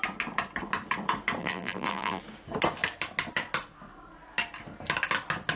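A spatula and spoon scraping and tapping against glass mixing bowls while butter is spread and pie filling is stirred: a quick run of short clinks and scrapes, several a second, with a brief pause about four seconds in.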